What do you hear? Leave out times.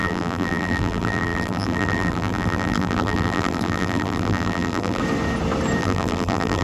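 Komatsu D51PXi crawler dozer's diesel engine running steadily as it pushes dirt.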